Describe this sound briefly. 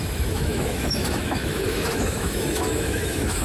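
BR Standard Class 4 2-6-0 steam locomotive 76017 running slowly past, tender first: a steady rumble of wheels on the rails with small squeaks, growing loudest as the engine draws level.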